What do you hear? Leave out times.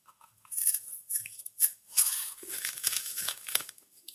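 Hot Cheetos dipped in hot sauce being chewed.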